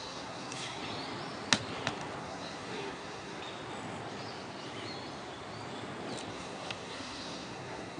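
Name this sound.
ambient noise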